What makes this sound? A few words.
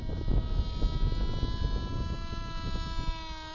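RC plane motor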